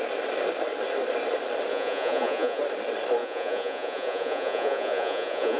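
Steady static hiss from a weather alert radio's speaker as the weather broadcast's signal breaks up, which the owner takes for the transmitter failing.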